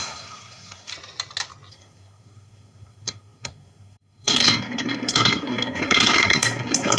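A few light clicks and knocks, then from about halfway a loud, continuous clatter of marbles rolling and knocking around a wooden funnel bowl on a marble run.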